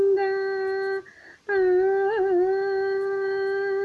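A woman humming without accompaniment: two long, steady held notes with a short pause between them.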